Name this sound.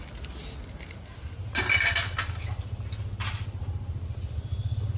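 cooking pot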